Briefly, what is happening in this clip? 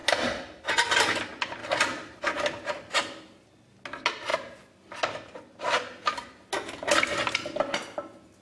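Steel drum brake shoes, return springs and hold-down hardware on a 14-bolt axle's backing plate being levered and pried loose, giving irregular metallic clinks, scrapes and clatter.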